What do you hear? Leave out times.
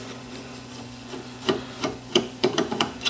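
Hand screwdriver removing the screws that hold the tape mechanism in a Sony DTC-75ES DAT recorder.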